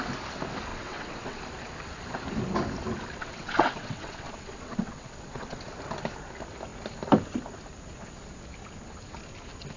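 A narrow wooden boat being poled through swamp water with a long bamboo pole: a few sharp knocks and splashes, the loudest about seven seconds in, over a steady hiss.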